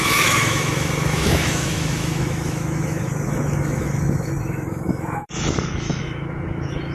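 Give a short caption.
Motorcycle engine running steadily at low road speed, with road and wind noise, heard from on the bike.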